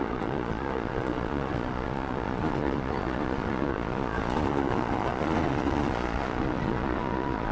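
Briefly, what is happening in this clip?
Keisei 3700 series electric train running between stations, heard from inside the car just behind the cab.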